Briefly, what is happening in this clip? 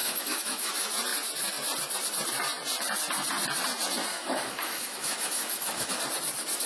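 Cloth rubbed briskly back and forth over a velvety-finish leather handbag to work in leather-cleaning cream.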